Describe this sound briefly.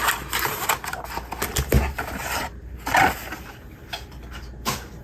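Cardboard planner packaging being handled: scattered light taps, clicks and rustles as a folding cardboard box is opened and a planner slid out onto a wooden table.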